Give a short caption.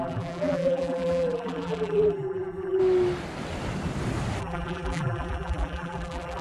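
Rushing, churning white water around a circular river rapids raft, with wind on the microphone.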